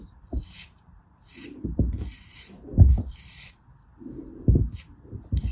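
Craft-knife blade cutting through a packed block of kinetic sand: a run of short, gritty scrapes and crunches at uneven intervals, with low thumps among them, the loudest about two and a half seconds in.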